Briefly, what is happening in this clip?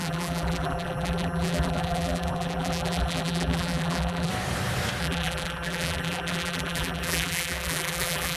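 Double-stack intermodal container train rolling past at speed: a steady rolling noise of its well cars' wheels on the rails.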